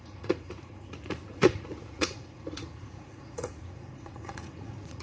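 Scattered light plastic clicks and knocks, about eight in all and sharpest near the middle, as a Misuko blender's jug is set onto its motor base and the power plug is pushed into a power strip; the motor does not run.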